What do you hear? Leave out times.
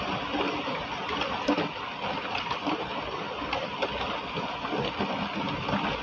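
Heavy rain falling steadily.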